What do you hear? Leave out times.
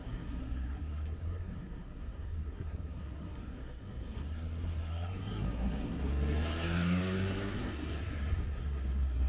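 City street traffic: a steady low rumble of road noise.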